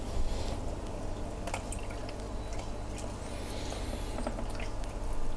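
Aquarium water pouring and dripping from a plastic tub into a bucket of water, with a short splash about half a second in and scattered drips after it.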